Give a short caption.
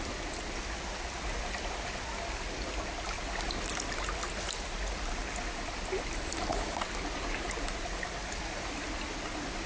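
Shallow gravel-bed stream running, a steady babble of flowing water, with a few faint clicks and a thin steady high whine over it.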